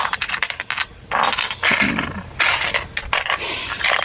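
Metal pins, badges and keychain charms clinking against each other and a wooden tabletop as they are picked up and set down: a string of sharp clicks with a few short scraping slides.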